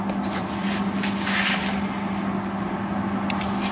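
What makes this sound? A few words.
wood lathe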